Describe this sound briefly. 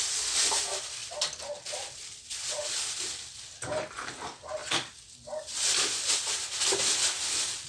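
Rustling of clothes and small objects being handled while tidying a dresser, in two longer spells, with a few sharp clicks and knocks of things being picked up or set down.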